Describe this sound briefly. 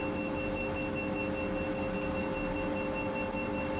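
Diode laser hair-removal handpiece firing in its fast 10 Hz FHR mode.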